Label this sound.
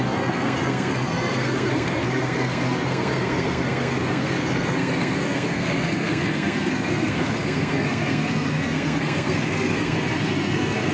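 diesel locomotive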